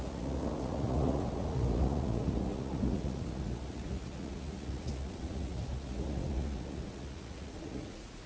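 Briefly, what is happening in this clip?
Thunder.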